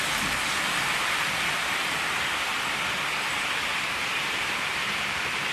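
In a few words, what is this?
model train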